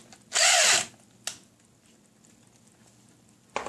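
Cordless drill briefly spinning the screw in a blue plastic wall plug: one short burst of about half a second that speeds up and winds down, with clicks before and after it. A short knock comes near the end.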